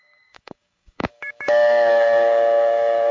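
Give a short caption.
Telephone line audio from a Laurelton 5 crossbar exchange.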